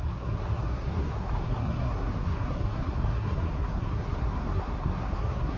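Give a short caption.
Car driving at highway speed, a steady low rumble of tyres and engine.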